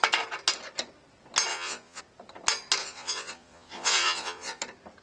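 Wrench turning a bolt on a ride-on mower go-kart's steering linkage: repeated short bursts of rapid metal clicking, roughly one burst a second.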